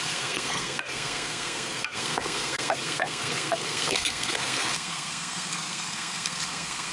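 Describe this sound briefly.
Scattered clicks and knocks from hands working tarp, soil and moss, over a steady hiss.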